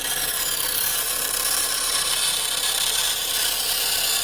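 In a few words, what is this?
band saw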